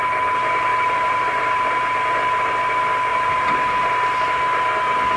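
York JCB861 CB radio's speaker playing a steady test tone from a signal generator over a constant hiss of static. The generator's attenuator is backed off to a weak signal so that the receiver's IF transformers can be aligned.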